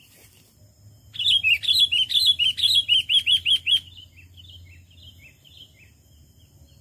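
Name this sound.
bulbul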